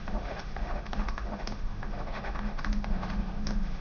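Pen stylus tapping and scratching on a drawing tablet during handwriting: a run of faint, irregular clicks over a steady low hum.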